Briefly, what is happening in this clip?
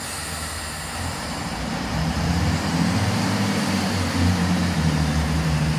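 Diesel multiple unit pulling away.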